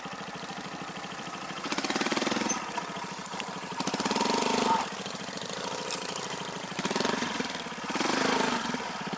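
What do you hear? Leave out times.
Trail motorcycle engine running steadily at low revs.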